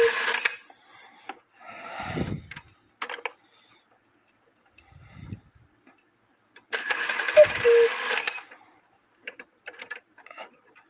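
Antique Alexander Fleig cuckoo clock giving its bellows cuckoo call twice, about seven seconds apart: a short higher note then a longer lower one over hissing air. Scattered clicks from the movement come between the calls.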